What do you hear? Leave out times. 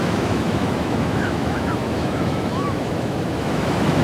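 Ocean waves breaking and washing back.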